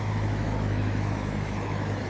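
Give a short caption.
Road traffic passing along a city street, growing louder.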